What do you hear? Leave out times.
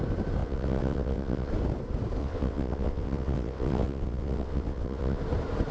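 Motorcycle engine running at a steady cruising speed, its pitch holding level, under heavy wind noise on the microphone from a strong wind.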